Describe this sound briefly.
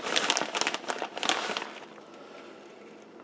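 Plastic bag of shredded cheese crinkling as a hand reaches in for pinches of cheese, in two bouts.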